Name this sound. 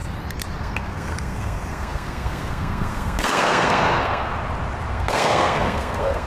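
firecracker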